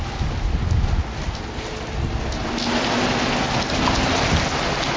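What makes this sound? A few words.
rain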